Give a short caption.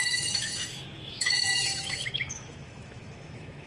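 Birds calling.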